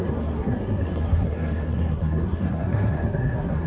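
Helicopter flying past: a fast, steady rotor chop with a thin constant turbine whine above it.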